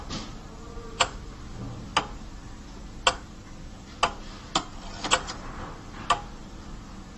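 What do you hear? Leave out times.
Seiko (Seikosha) 30-day pendulum wall clock movement ticking: the escapement gives steady, evenly spaced ticks as the pendulum swings, a sign the movement is running.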